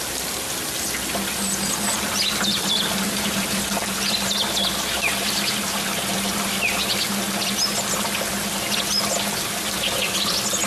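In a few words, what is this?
water pump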